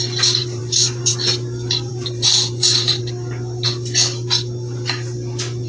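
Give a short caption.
Irregular short, crisp rustles and taps of a toddler handling and turning the pages of a picture book, over a steady low hum.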